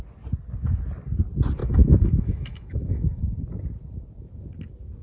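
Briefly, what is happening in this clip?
Wind buffeting the microphone: a low, gusting rumble with no tone in it.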